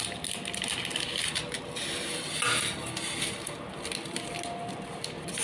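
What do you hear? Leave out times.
Paper seasoning sachet and flour bag being handled and shaken over a stainless steel pot of boiled chicken skins: small crackly rustles and clicks.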